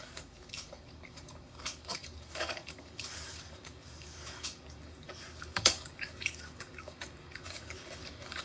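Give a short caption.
Close-miked eating sounds: chewing steak with small wet mouth noises, and scattered sharp clicks of a metal fork against the board, a few of them louder.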